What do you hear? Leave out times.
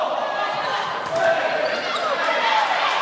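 Volleyball rally on a gym floor: ball strikes and players' shoes squeaking on the hardwood, under voices from players and spectators echoing in the gymnasium.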